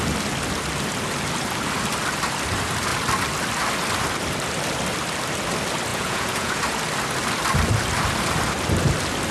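Steady rain hiss with low rumbles of thunder twice near the end.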